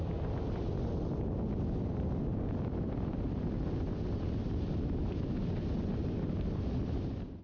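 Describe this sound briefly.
Wind buffeting the microphone over the steady rush of water and engine as a fishing boat runs at speed through its wake.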